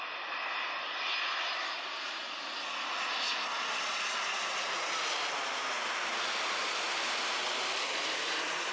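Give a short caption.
Boeing 787 Dreamliner's twin turbofan engines on landing approach: jet engine noise with a steady high whine on top.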